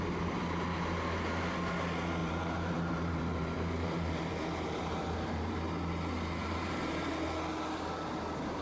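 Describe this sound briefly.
Class 158 diesel multiple unit passing close by under power, a steady low diesel engine drone with wheel and rail noise.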